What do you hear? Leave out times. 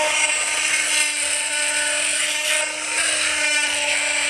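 Corded Harbor Freight Chicago Electric oscillating power trimmer running with a scraper blade, scraping old wax-moth-damaged comb off a wooden beehive frame. It makes a steady, high buzzing whine whose pitch wavers slightly now and then as the blade is pressed into the comb.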